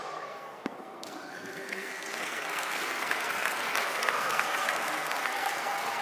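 Crowd applauding, the clapping swelling about a second in and then holding steady, after a sharp click right at the start.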